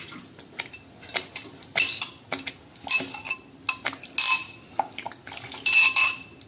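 Metal spoon clinking and scraping against a glass bowl as water is poured from it into a pan of spinach gravy; about five louder ringing clinks, with lighter taps between them.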